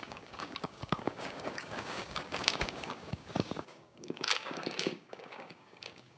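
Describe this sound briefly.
A dog crunching dry kibble shaken out of a plastic tumbler treat-dispensing toy, with many irregular crunches and clicks as it nudges the toy and the kibble rattles inside.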